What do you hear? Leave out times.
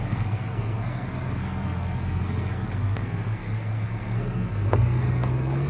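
A motor vehicle's engine running.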